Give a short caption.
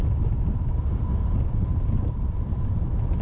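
Wind rushing over the microphone of a moving bicycle, with road noise underneath and a faint steady high whine.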